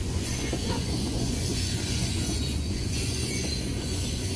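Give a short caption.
Loaded coal train cars rolling steadily past: a continuous heavy rumble of wheels on rail, with high-pitched wheel squeal coming and going and occasional clicks.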